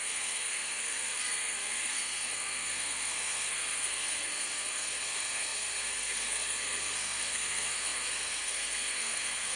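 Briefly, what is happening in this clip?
Bauer 1695E-B 13-amp corded right-angle drill boring a 2 1/8-inch hole through wood, with a high motor whine.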